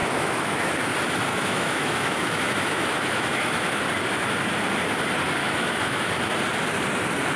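Whitewater mountain river rushing over boulders: a steady, loud wash of water noise that stays even throughout.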